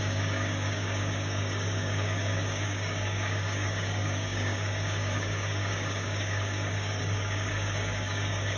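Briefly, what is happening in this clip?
Indesit front-loading washing machine running with a steady, unbroken low hum.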